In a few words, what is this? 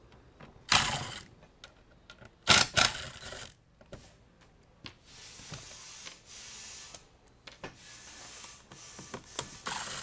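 cordless drill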